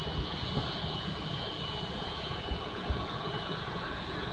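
Boeing 777-200ER jet engines running at taxi power: a steady rush with a thin, high, steady whine.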